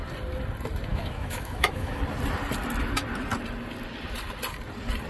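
Steady low rumble of wind on the microphone, with a few sharp clicks.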